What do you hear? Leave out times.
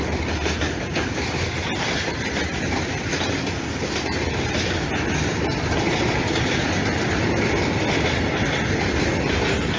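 Long, heavily loaded freight works train of ballast hopper wagons rolling past close by: a steady rumble of steel wheels on rail with a clickety-clack over the rail joints.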